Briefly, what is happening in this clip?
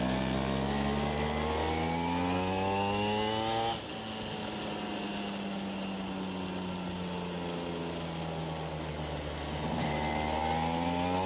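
Vespa two-stroke engine with a Quattrini M1L 60 cylinder kit, heard on board while riding.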